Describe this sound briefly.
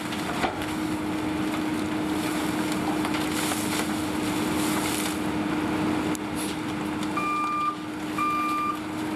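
Peterbilt 520 McNeilus rear-loader garbage truck running at a steady raised engine speed, its hydraulics working, with cracking and knocking as bulky waste and palm fronds are loaded and packed.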